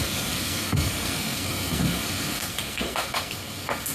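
Steady background hiss with a single thump about a second in, then several light, sharp clicks of a metal fork against a ceramic plate in the last second and a half.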